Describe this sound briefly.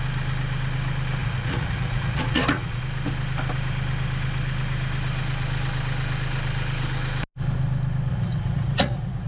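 Compact tractor engine idling steadily.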